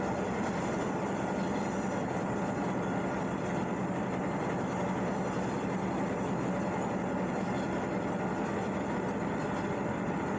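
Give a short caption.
Shigaraki Kohgen Railway SKR401 diesel railcar underway, heard from inside the passenger cabin: the diesel engine running steadily with a low drone, over the rumble of the wheels on the track.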